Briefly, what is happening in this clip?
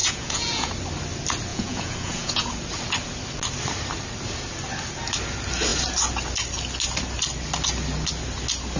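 A man chewing and sucking on pieces of cooked porcupine fish eaten by hand.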